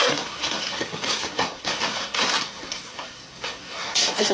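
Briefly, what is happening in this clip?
Scattered handling noises: clicks, rustles and knocks of a leather travel bag being opened and unpacked on a bed, with a few louder scrapes and knocks spread through.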